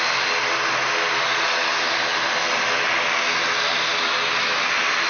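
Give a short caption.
ATR 72-500 turboprop airliner's two Pratt & Whitney PW127 engines running at taxi power: a steady propeller drone under a loud high turbine hiss.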